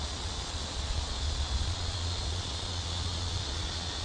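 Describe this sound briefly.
Steady, dense chorus of summer insects buzzing without a break, with a low rumble underneath.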